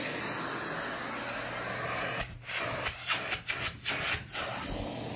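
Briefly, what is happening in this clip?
Beam 287S central vacuum with an electric powerhead running on carpet: a loud steady motor hum over the rush of suction.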